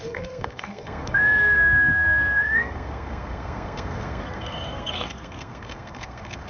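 One long, steady whistled note of about a second and a half, rising in pitch at its end, followed later by a few short, high chirps.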